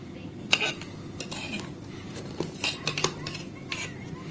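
Metal skate parts, a steel wheel bracket and an aluminium base plate, clinking and clicking against each other as they are handled and fitted together: a string of sharp, separate metal clicks, the loudest under a second in.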